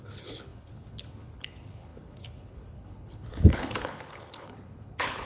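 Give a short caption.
Someone eating rice and fish curry by hand. Soft wet clicks and squishes of fingers mixing rice into gravy on a plate, with chewing.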